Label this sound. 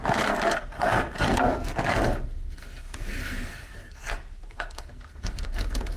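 plastic packaging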